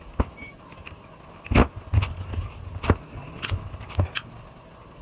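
Handling noise: about six sharp clicks and knocks as wires and small parts are worked by hand, the loudest about one and a half seconds in.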